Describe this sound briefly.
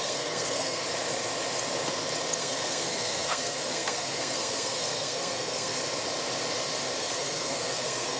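Helicopter turbine engine running steadily on the ice: an unchanging rushing noise with a thin, high, constant whine.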